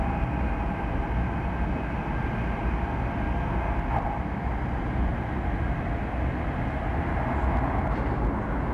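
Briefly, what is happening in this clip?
Steady running noise of a train heard from inside the car, a rumble and hiss of wheels on rail, with faint whining tones that drift slowly up and down in pitch.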